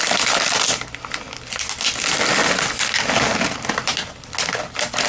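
Plastic snack bag of peanut butter chips crinkling in irregular bursts as it is handled and turned over.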